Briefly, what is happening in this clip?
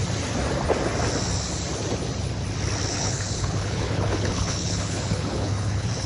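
Lakeshore ambience.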